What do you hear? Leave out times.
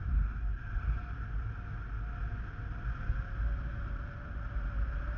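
Wind rushing and buffeting over the camera microphone as a paraglider flies: a steady low rumble with a band of hiss. A faint tone rises and falls gently at times.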